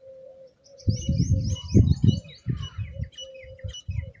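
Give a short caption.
Birds chirping.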